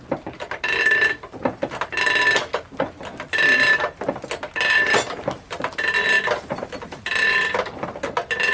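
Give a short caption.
Antique sawmill carriage's set works cranked back by hand.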